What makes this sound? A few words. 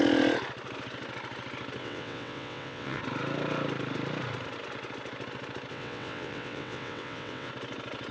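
dirt bike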